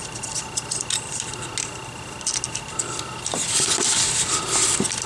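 Hard plastic parts of a Transformers action figure clicking and scraping as it is handled and a weapon accessory is pegged into it: scattered light clicks, with a busier run of clicks about three and a half seconds in.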